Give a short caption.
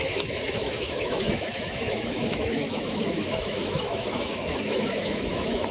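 Steady rushing wind noise buffeting the microphone of a handheld camera while the wearer moves through the air on a rope course.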